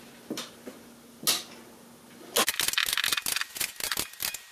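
Hand staple gun clicking as staples are driven into the vinyl seat cover: a couple of single clicks, then a quick run of sharp clicks and rattles from about halfway through.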